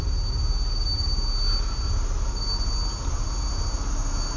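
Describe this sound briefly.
Film sound-design drone.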